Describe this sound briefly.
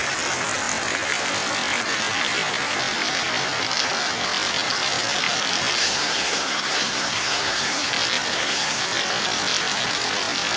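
Heavy tropical rain pouring steadily onto a concrete driveway and garden foliage: a dense, unbroken hiss.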